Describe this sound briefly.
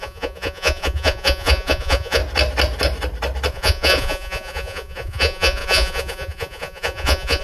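A metal scraper blade scrapes old gasket material off the aluminium mating face of a Triumph Bonneville engine cover in quick, repeated short strokes.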